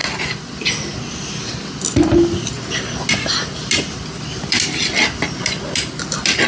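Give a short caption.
Metal forks and spoons clinking and scraping against plates while fried rice is eaten, in many short, irregular clinks.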